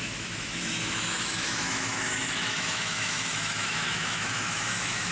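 Steady outdoor rushing noise with a faint, even low drone.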